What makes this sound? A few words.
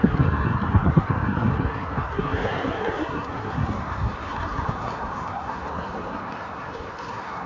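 horse hooves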